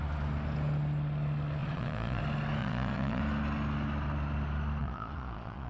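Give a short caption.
Diesel engine of a Peterbilt 379 car-carrier tractor-trailer running as the rig drives by on the road, mixed with passing car traffic.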